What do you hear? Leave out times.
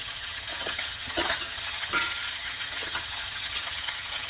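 Bacon-wrapped quails sizzling steadily in foaming butter and oil in a stainless steel sauté pan, with a few sharp clicks of metal tongs against the pan as the birds are turned.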